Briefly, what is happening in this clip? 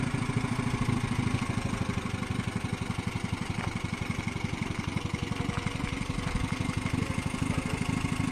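Engine of an old Datsun forklift running while it moves a battery pack on a wheeled cart.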